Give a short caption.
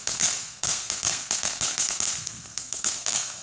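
Ground fountain firework spraying sparks.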